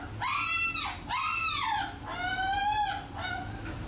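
Siberian husky howling and whining in protest at being groomed while its belly is brushed. It gives about four drawn-out, high cries, each dropping in pitch at the end, and stops a little before the end.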